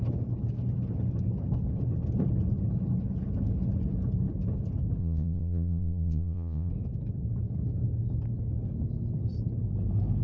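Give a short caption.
Four-wheel-drive vehicle driving slowly along a soft dirt track, heard from inside the cabin.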